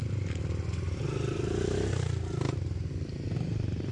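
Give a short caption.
Trail motorcycle engine running over rough ground, its revs rising and falling, with rattling and scraping from the bike.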